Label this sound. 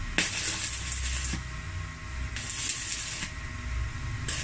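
welding arc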